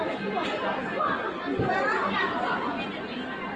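Indistinct background chatter of several people's voices, with one short dull thump about halfway through.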